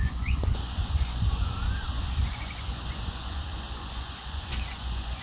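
Open-air ambience: a steady low rumble with a few faint bird calls, one short rising-and-falling call about two seconds in.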